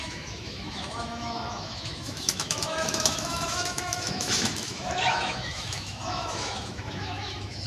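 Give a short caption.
Domestic pigeons flapping their wings in short bursts as they hop up into the loft, with faint cooing.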